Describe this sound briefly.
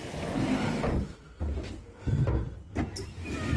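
Walking through an intercity train carriage's vestibule: knocks, clatter and footsteps while a button-operated interior sliding door is opened.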